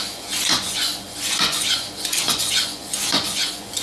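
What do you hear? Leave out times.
Steel kitchen knife edge stroked back and forth on a wet whetstone, sharpening and polishing the bevels.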